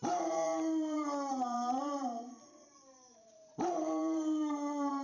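Basset Hound howling: two long howls, the first wavering in pitch near its end, the second sliding down in pitch as it ends.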